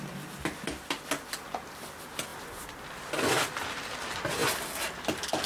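Handling noise close to the microphone: a heavy thump at the start, then scattered knocks and clicks, with a short rustle of a jacket brushing past about three seconds in.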